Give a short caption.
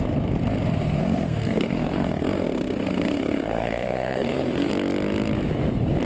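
2012 Yamaha YZ450F's single-cylinder four-stroke engine, heard onboard while riding a motocross track, revving up and dropping back again and again as it accelerates, shifts and rolls off for turns and jumps.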